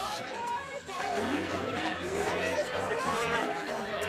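A babble of several people's voices talking and laughing over one another, none clear enough to make out.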